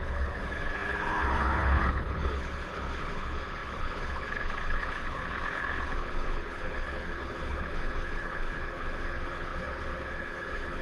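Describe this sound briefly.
Kundo KRD 70 moped's 70cc two-stroke engine running hard through its new exhaust while riding.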